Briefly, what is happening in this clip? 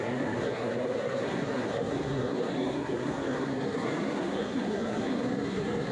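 Gas blowtorch running with a steady roar, its flame singeing a slaughtered sheep's carcass.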